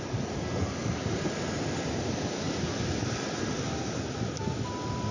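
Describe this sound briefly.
Wind rumbling and buffeting on the microphone over the steady wash of breaking surf.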